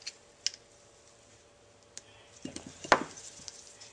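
Gloved hands working a tube off a Honda Z50 carburetor: a few faint clicks and taps of small metal parts, with a sharper click about three seconds in.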